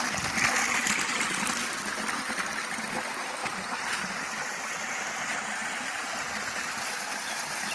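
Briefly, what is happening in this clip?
Spring water pouring from spouts in a concrete fountain and splashing into the stone basin below.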